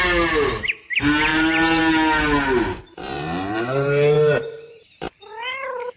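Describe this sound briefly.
A series of animal calls: several long, loud, pitched cries that rise and fall.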